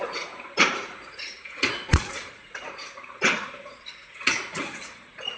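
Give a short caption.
Automatic welded wire mesh machine running.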